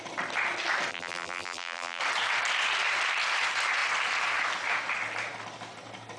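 Audience applauding: many hands clapping together, swelling within the first second and dying away over the last two seconds, over a steady low hum.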